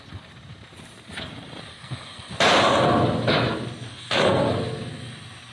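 Tipper truck dumping soil from its raised body: three sudden loud crashes about a second and a half apart, each fading over a second.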